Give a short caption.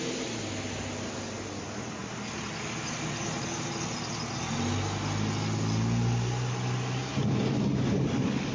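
A motor vehicle's engine running through steady rain hiss.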